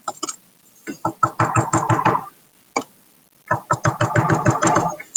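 A paint-dipped cork dabbed again and again onto paper on a table, stamping painted dots: two runs of faint, quick taps, several a second, with a single tap between them.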